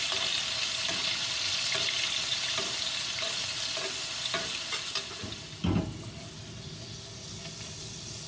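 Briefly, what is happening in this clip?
Steaks sizzling in butter and pan sauce in a cast iron skillet.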